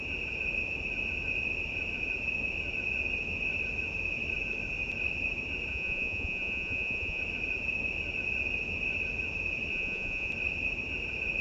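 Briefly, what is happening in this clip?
Steady, high-pitched chorus of night insects trilling without a break.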